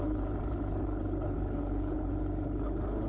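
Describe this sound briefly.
Royal Enfield motorcycle engine running steadily at cruising speed on a winding road, heard from a camera on the bike itself, with a steady rush of road and wind noise; the engine note shifts slightly a couple of times along the way.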